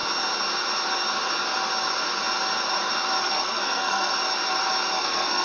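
KitchenAid Professional stand mixer running steadily on low speed while mixing bread dough, its electric motor giving an even whir with a faint steady high whine.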